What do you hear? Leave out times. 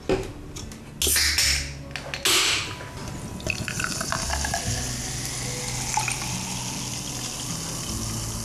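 Carbonated Brother Soda poured from an aluminium can into a glass, fizzing steadily.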